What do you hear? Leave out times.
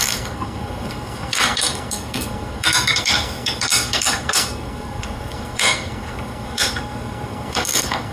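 Irregular sharp metallic clicks and clinks of a wrench working the bolts of a wheelchair's wheel-lock bracket as they are tightened, some in quick clusters, with short pauses between.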